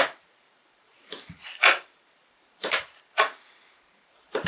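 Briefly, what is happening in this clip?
A large knife cutting through a rolled sheet of fresh egg-pasta dough on a wooden board.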